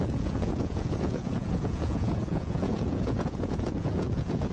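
Wind buffeting the microphone over the steady rumble of road and engine noise from vehicles moving alongside each other.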